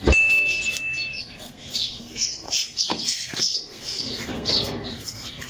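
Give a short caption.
Many small birds chirping rapidly and without pause.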